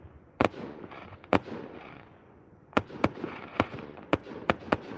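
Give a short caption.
Aerial fireworks bursting.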